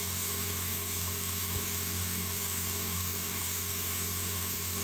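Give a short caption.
Ideal Praktik 40 air plasma cutter cutting through 10 mm thick steel flat bar: the arc and air jet make a steady hiss over an even low hum, without a break.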